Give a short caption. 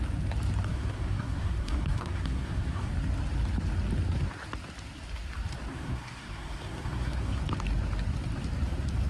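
Light rain falling on a pond: an even, steady hiss of drops on the water with scattered sharper ticks of single drops close by.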